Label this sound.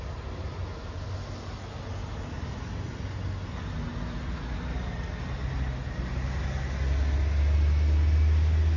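truck engine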